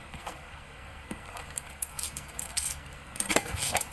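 A cardboard delivery box being opened: packing tape slit and the cardboard flaps pulled apart, making a run of scratchy scrapes and clicks that gets busier in the second half.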